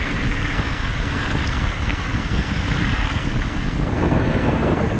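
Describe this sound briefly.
Heavy wind buffeting on an action camera's microphone during a fast mountain-bike descent: a steady low rumble.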